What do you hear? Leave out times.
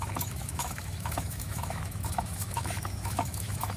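A large pack of leashed dogs walking on an asphalt street: a busy, irregular patter of claws and footsteps clicking on the pavement. Under it runs a low, steady rumble.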